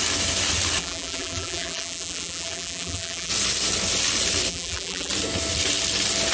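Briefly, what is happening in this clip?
Hoover upright vacuum switched off.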